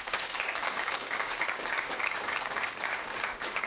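Audience applauding: many hands clapping together in a dense, steady burst that starts suddenly just before and holds at full strength.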